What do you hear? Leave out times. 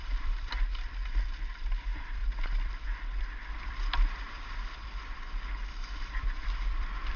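Wind buffeting a helmet-mounted action camera's microphone as a downhill mountain bike rolls fast over a trail of dry fallen leaves, with tyre and leaf noise and a few sharp knocks from bumps.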